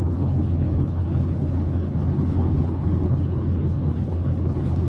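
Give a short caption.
Airliner cabin noise in cruise flight: the steady low drone of the jet engines and the rush of airflow, unchanging throughout.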